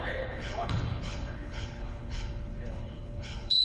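A basketball bounced on a hardwood gym floor in an even rhythm, about three bounces a second, with faint voices in the hall. Near the end a short, loud, high-pitched ringing tone cuts in and dies away.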